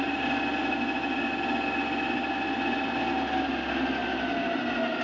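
1964 Monarch 10EE toolroom lathe running in back gear with a steady machine whine made of several high tones over a low hum. In the last couple of seconds the tones glide down in pitch as the speed is brought down.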